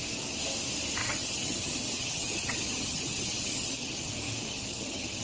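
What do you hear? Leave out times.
Steady high-pitched hiss of a microphone's background noise, with a few faint clicks.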